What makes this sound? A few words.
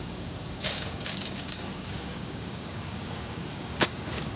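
ring gear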